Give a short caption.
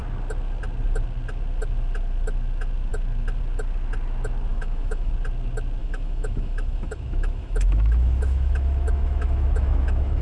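Car cabin noise while driving: a steady low rumble of engine and tyres on the road, with a faint regular ticking over it.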